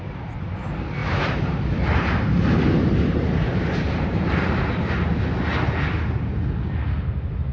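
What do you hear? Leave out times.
Boeing 737-900ER jet engines at takeoff thrust during the takeoff roll.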